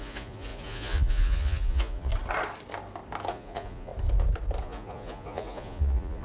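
A plastic bag of juniper berries rustling as it is handled, with light clicks and knocks of kitchen containers set down on a counter and low rumbles of handling noise.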